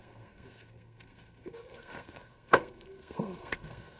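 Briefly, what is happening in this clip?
Scattered knocks and clicks of a car starter motor being handled and wrestled in a cramped engine bay.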